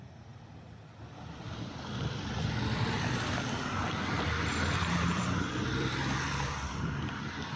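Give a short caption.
Downtown street traffic: vehicles driving past with a low engine drone.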